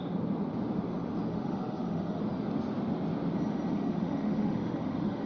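Class 450 Desiro electric multiple unit standing at the platform with its doors open, its onboard equipment running with a steady hum. A faint high whine joins about three and a half seconds in and stops just before the end.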